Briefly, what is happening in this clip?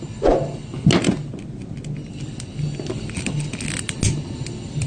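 Metal hobby-knife blade and tweezers clicking, tapping and scraping against a hard floor while picking through the charred remains of a burnt SD card, with scattered sharp clicks.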